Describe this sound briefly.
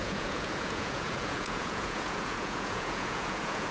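Steady rush of a shallow river running over a gravel bed.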